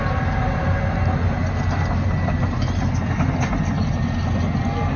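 Caterpillar D6 XE diesel-electric crawler dozer working as it pushes a load of dirt with its blade: a steady, low engine rumble.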